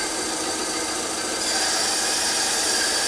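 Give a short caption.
A TOTAL benchtop band saw running and cutting through a block of wood fed with the miter gauge.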